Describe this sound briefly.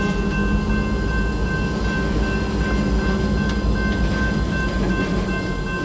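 Freight cars rolling slowly to a stop.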